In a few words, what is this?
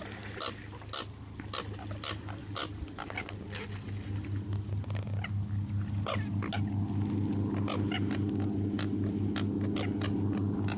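coot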